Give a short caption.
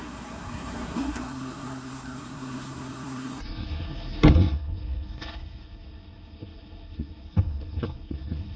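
Large empty plastic mayonnaise jar crushed under a car tyre: a burst of crackling as the tyre presses on it.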